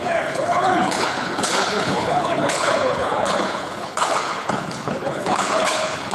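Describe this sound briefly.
Inline roller hockey in play: irregular sharp clacks and knocks of sticks, puck and skates on the plastic rink floor, over the continuous voices of players and onlookers.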